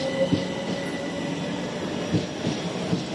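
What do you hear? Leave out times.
Southern Class 377 Electrostar electric multiple unit rolling along the platform. Its wheels click irregularly over the rail joints, with a faint whine that rises slightly in pitch as the train picks up speed.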